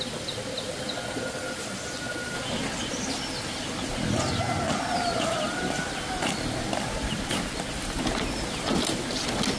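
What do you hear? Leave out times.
Birds chirping over rural outdoor ambience, with scattered sharp clicks and knocks.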